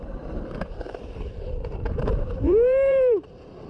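Skateboard wheels rolling over the concrete of a skate park bowl, with a few sharp clacks. About two and a half seconds in comes a loud pitched sound, under a second long, that rises and then falls in pitch.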